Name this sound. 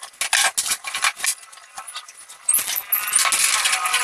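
cordless drill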